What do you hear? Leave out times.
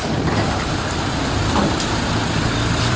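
Truck engine running steadily.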